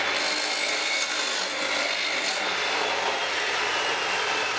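Abrasive chop saw running and cutting through steel square tubing, a loud grinding hiss with a high motor whine that slowly drops in pitch.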